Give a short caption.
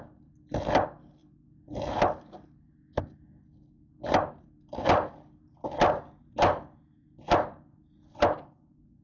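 Kitchen knife chopping a cabbage on a cutting board.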